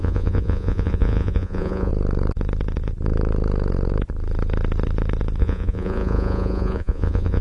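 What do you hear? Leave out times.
A domestic cat purring loudly and close up.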